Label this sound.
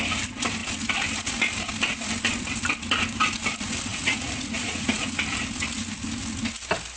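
frying eggs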